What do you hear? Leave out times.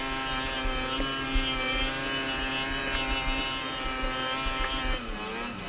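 Snowmobile engine under throttle while riding through deep powder snow.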